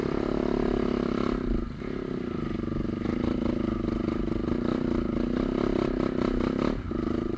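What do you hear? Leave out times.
Yamaha WR155R trail bike's single-cylinder four-stroke engine running under load on a steep dirt climb while the bike is towed by a rope. The revs rise gradually to a peak.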